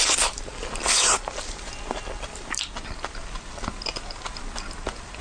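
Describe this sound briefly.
Close-up mouth sounds of eating soft, creamy durian flesh: wet smacking and small clicks of chewing.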